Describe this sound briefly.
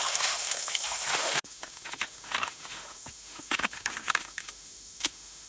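Shallow stream water trickling, with irregular close-up rustles, knocks and small splashes from handling at the water's edge.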